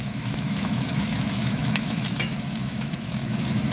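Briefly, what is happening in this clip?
Food sizzling on a flat iron griddle while a metal spatula scrapes and clicks against the plate, turning and pushing the pieces. A steady low hum runs underneath.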